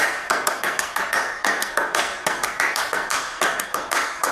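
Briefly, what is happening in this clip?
Hands clapping.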